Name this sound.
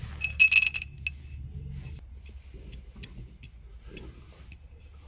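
glass bottle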